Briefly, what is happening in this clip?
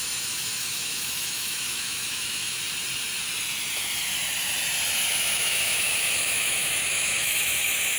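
Potassium nitrate and sorbitol rocket candy burning in a foil-wrapped film canister, giving a loud, steady hiss of exhaust gas jetting out.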